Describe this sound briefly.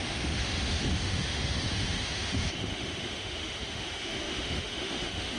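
Waterfall pouring over a low stone dam into a creek.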